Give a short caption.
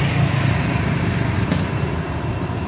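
A motor vehicle's engine running with a steady low hum.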